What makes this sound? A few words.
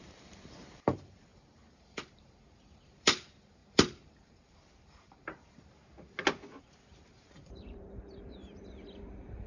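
cooking utensils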